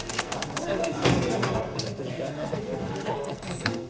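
Overlapping, indistinct chatter of many men in a room, with small metallic clicks and taps from a pigeon racing clock's mechanism being handled, most of them in the first second or so.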